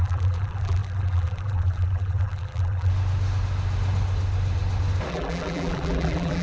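An engine idling steadily with a loud low hum. About five seconds in, it gives way to a different steady drone with more hiss.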